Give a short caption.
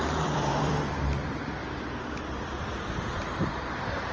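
Road traffic.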